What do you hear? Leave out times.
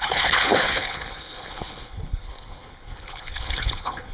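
Hooked northern pike thrashing at the surface beside a boat.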